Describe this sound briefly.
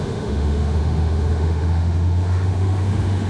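Hitachi Zaxis 210 excavator's diesel engine running under load, its steady hum shifting in pitch as the hydraulics work the boom and bucket.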